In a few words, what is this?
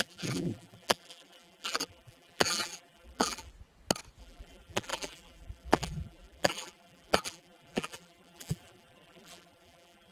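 digging tool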